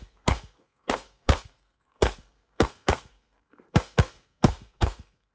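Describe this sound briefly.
Handgun fired rapidly through a competition stage: loud sharp shots, mostly in quick pairs, with short pauses between groups of targets.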